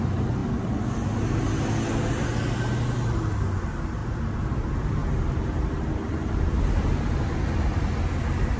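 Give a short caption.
Engine drone and tyre noise of a moving taxi, heard inside its cabin.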